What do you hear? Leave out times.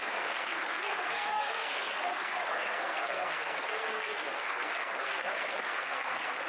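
Crowd of spectators applauding steadily, with voices among the clapping.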